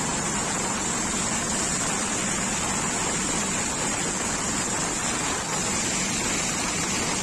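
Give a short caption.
Rescue helicopter hovering overhead during a winch hoist: steady rotor and turbine noise with a constant high whine, and rotor downwash buffeting the microphone.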